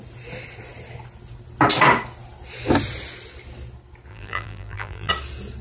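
Small objects being handled: a clatter about one and a half seconds in, a lighter knock a second later, and a short click near the end, like hard things clinking against each other.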